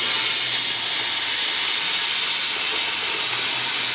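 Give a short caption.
CNC plasma cutting torch cutting through steel plate: a loud, steady hiss of the plasma arc, holding even throughout.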